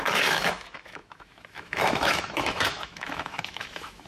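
Plastic film being peeled off a clear plastic tray of raw chicken, with the thin plastic tray flexing under the hands: a burst of plastic noise at the start and another cluster about two seconds in.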